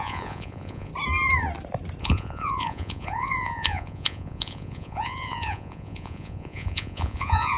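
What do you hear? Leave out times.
Kittens mewing over and over, short high rising-and-falling mews coming in clusters.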